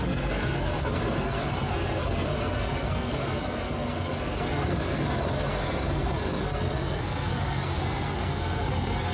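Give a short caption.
Sludge vacuum truck sucking sewage water and sludge out of a pump-station pit through its corrugated suction hose, with the vacuum pump running as a steady hum.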